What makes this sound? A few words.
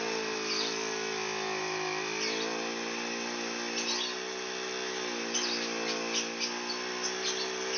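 air compressor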